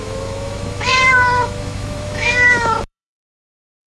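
A cat meowing twice, each meow about half a second long, over a faint held note. The sound then cuts off suddenly about three seconds in.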